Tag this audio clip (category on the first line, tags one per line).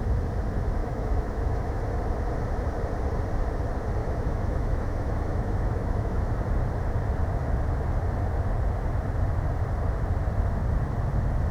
Soundscapes > Nature
nature
soundscape
phenological-recording
field-recording
meadow